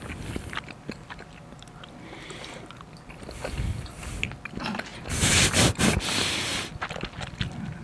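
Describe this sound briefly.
Close-miked chewing of imitation crab stick, with many small wet mouth clicks.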